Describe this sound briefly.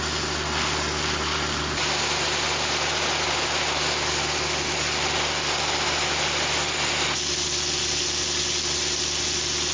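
Garden hose spray hissing while watering plants.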